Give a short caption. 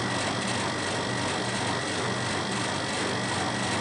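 Steady mechanical hum and hiss, with a thin high tone held throughout and no distinct knocks or clicks.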